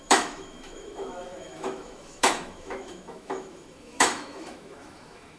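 Handheld gas-stove spark lighter clicked at a gas burner to light it: three sharp clicks about two seconds apart, with fainter clicks in between.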